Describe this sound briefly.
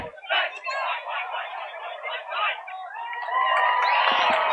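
Distant crowd voices.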